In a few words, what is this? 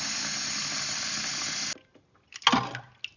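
water tap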